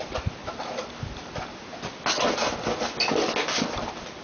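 Hands rummaging through packed parts in a styrofoam box: light scratching and rustling, then a louder run of scraping and clicking about two seconds in that lasts a couple of seconds, and a sharp click at the end.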